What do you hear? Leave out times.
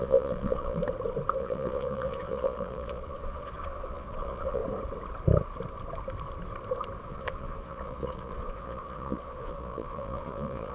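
Underwater ambience picked up by a submerged camera.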